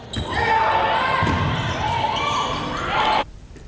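Live sound of an indoor basketball game: a ball bouncing on the court amid players' and spectators' voices echoing in the sports hall. It cuts off suddenly about three and a half seconds in.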